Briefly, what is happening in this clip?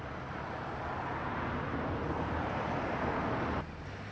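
Outdoor ambience in several short spliced segments, mostly a steady low rumble with road traffic.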